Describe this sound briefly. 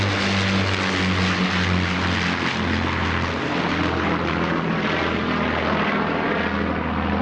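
Propeller-driven WWII aircraft of the Battle of Britain Memorial Flight, an Avro Lancaster bomber with a fighter in formation, flying past low. The drone of their piston engines falls in pitch as they pass overhead.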